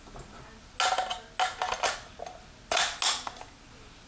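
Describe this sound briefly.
AR-style rifle with a Bear Creek Arsenal 7.62x39 upper being handled to show it is unloaded: a series of sharp metallic clacks and snaps from its action and parts, in three short clusters.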